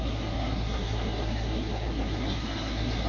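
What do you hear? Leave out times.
Kubota B2420 compact tractor's three-cylinder diesel engine running steadily, powering the hydraulics as the backhoe digs.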